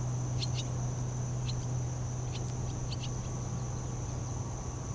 Soundscapes > Urban
AMBSea-Summer The quiet distant shore of Lake Shelby, distant traffic, AC hum, 630AM QCF Gulf Shores Alabama Zoom H3VR
The far side, north shore of Lake Shelby, Gulf Shores, Alabama, 6:30AM - distant traffic, wind, jumping fish, crickets, frogs, AC hum from nearby cabins.
jumping-fish, field-recording, nature, summer, birds, distant-traffic, lake, morning